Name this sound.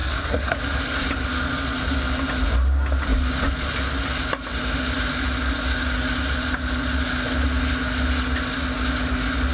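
turbine engine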